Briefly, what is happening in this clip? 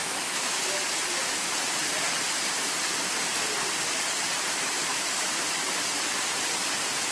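Small waterfall splashing down onto rock and into a shallow pool.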